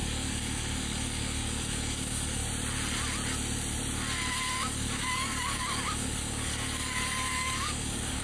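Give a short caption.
Electric podiatry nail drill with a small burr grinding down a thick fungal big toenail in about five short passes over a steady motor hum. Each pass is a whine that wavers while the burr bites and turns up in pitch as it lifts off the nail.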